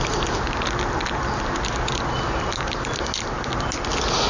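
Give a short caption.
Light clicks and crackles of a small motorcycle chain master link and its packet being handled in gloved hands, over a steady low background rumble.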